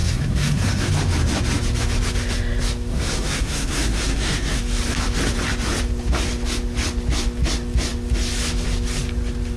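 A cloth buffing dark wax on a textured, chalk-painted wooden frame: quick, even back-and-forth rubbing strokes, with a faint steady hum underneath.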